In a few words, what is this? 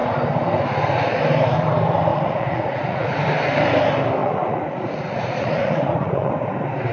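vehicle engine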